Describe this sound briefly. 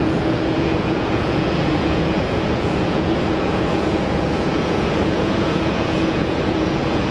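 Airbus A380-861's four Engine Alliance GP7200 turbofans running at taxi power: a steady jet rumble with a constant low whine.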